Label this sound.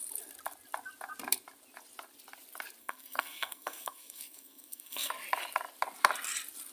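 pouring water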